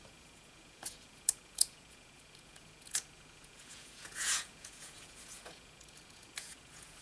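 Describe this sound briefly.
Foam adhesive dimensionals being peeled from their backing sheet by hand: a scatter of small sharp ticks and light paper crackles.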